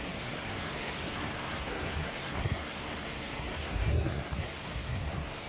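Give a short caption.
Water rushing steadily down a small stepped stone weir on a mountain stream.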